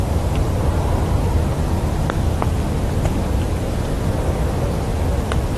Lithuania, Pakalniai, light rain on fallen leaves